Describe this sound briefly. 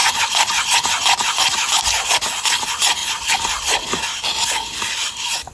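Wooden stir stick scraping quickly round the inside of a paper cup, mixing resin.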